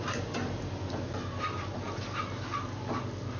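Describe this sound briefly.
A utensil stirring and scraping in a pan of sauce over a low sizzle, with scattered clinks against the pan, as cornflour slurry is stirred in a little at a time to thicken it.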